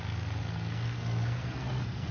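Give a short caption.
Demolition derby vans and pickup trucks with their engines revving hard.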